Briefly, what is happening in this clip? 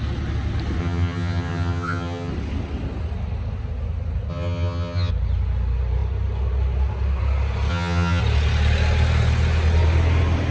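Motor vehicle road noise.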